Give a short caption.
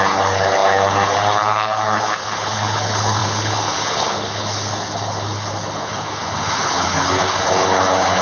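Turboprop aircraft with Pratt & Whitney PT6A engines.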